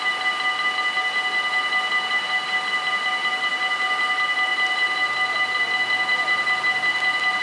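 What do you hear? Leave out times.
Mechanical level-crossing bells on an automatic half-barrier crossing ringing continuously with a fast, even ringing: the warning that the barriers are down and a train is approaching.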